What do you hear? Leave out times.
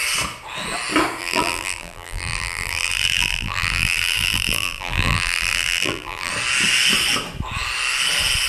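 Piglet squealing loudly and shrilly, one long squeal after another with only brief breaks: the distress squeals of a piglet held and restrained for tooth clipping.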